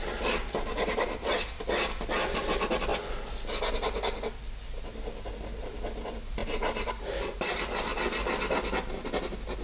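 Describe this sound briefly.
A BIC ballpoint pen sketching on paper: quick, light strokes scratching back and forth across the sheet.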